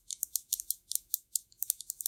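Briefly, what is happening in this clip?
Fingernails tapping rapidly on an aluminium lotion bottle.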